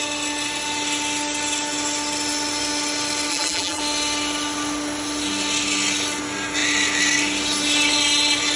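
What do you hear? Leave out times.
CNC router spindle running steadily with its bit cutting wood: a steady whine over the rough noise of the cut.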